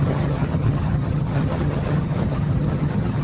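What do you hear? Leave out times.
Steady wind and road noise of a car driving along a highway, an even low rumble without a break.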